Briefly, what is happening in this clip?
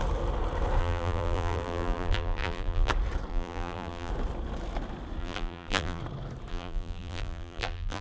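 Skateboard rolling over rough asphalt with a steady rumble, broken several times by sharp clacks of the board hitting the ground.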